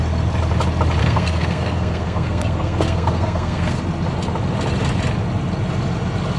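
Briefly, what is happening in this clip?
Dump truck's diesel engine droning steadily, heard from inside the cab, as the truck rolls down a grade held on its exhaust brake, which the driver finds rather weak. Scattered short knocks and rattles from the truck over the gravel road.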